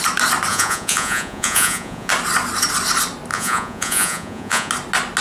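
Metal spoon scraping and clinking against a small ceramic bowl while stirring mayonnaise and tomato ketchup together, in repeated short strokes that come quicker near the end.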